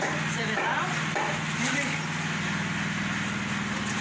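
Concrete mixer's engine running steadily at a constant speed, with a few sharp knocks in the first second and a half from buckets of concrete being handed up the scaffold.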